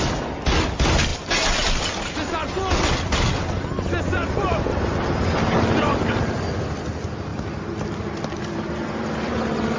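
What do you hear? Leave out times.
Pistol shots in a film soundtrack.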